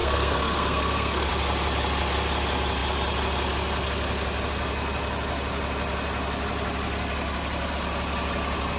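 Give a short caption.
Caterpillar C9 8.8-litre diesel engine idling steadily, with three short sharp clicks spread through it.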